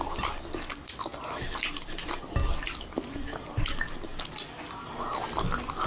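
Close-up wet eating sounds: chewing with sharp, irregular mouth smacks and clicks, and fingers mixing rice and daal in a bowl.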